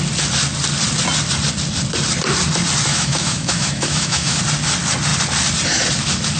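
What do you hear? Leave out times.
Plastic-bag-covered hands pressing and smoothing raw spiced minced beef flat in a non-stick frying pan: a steady crinkly rustle and squish of plastic on wet mince, with a few sharp clicks, over a low steady hum.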